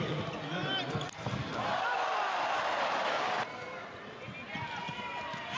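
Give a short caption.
Handball match sound from court level: a handball bouncing on the indoor court over steady arena crowd noise, which swells loudly several times.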